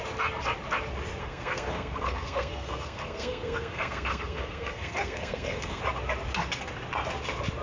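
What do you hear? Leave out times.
Red-nose pit bull panting in a series of short, irregular breaths.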